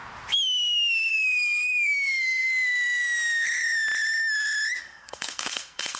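Whistling firework tube: a short fuse hiss, then a loud, piercing whistle that slides slowly down in pitch for about four and a half seconds before cutting off. A quick run of sharp, quieter cracks follows near the end.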